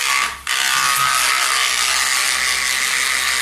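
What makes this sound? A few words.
electric toothbrush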